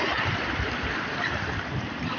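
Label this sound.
waves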